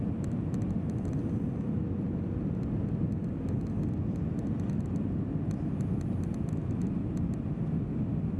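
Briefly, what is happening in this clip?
Steady cabin drone of an Airbus A319-131 heard from inside the passenger cabin: its IAE V2500 engines and the airflow make an even, low noise, with a faint steady whine running through it.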